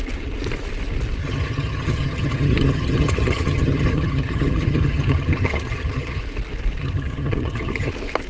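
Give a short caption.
Mountain bike riding down a dirt and rocky singletrack: a steady low rumble of wind on the microphone and tyres running over dirt and rock, with a few sharp clicks and knocks from the bike over rough ground.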